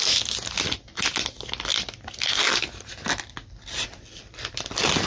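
Foil wrapper of a Pokémon trading card booster pack being torn open and crinkled, in several short rustling bursts, the loudest about two and a half seconds in.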